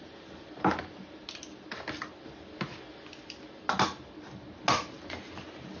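Hand-held crank can opener clicking against a metal can as it is clamped on and turned: sharp clicks about a half, three and a half and four and a half seconds in, with fainter ticks between.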